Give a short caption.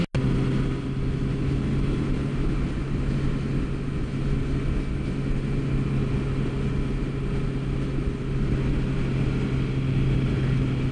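Motorcycle engine heard from the rider's seat under wind rush.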